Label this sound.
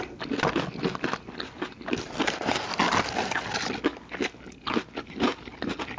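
chewing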